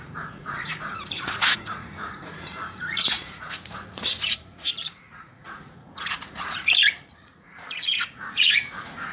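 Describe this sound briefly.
A flock of budgerigars chirping and chattering in short, scattered calls.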